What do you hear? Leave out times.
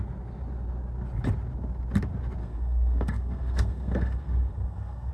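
Crossbar dent puller being tightened by hand: the threaded T-handle knob turned slowly, giving scattered faint clicks and creaks over a low steady rumble.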